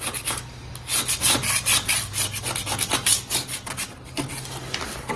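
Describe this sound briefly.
A hand scraper blade scraping caked rust and grime off the rusty metal frame of an old hand-operated metal shear, in runs of quick rasping strokes broken by brief pauses.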